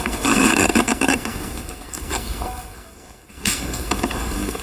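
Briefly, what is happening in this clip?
Small metal hardware being handled and fitted: a run of light clicks, taps and rattles as standoffs are screwed into a steel case panel.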